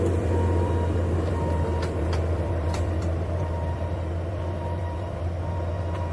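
Bobcat T650 compact track loader's diesel engine running steadily under load as it pulls a rake attachment through loose soil. The low drone comes with scattered sharp clicks and clanks and eases a little as the machine moves away.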